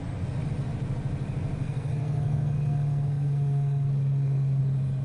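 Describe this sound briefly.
Vehicle engine and road noise heard from inside the cab at highway speed, a steady low drone.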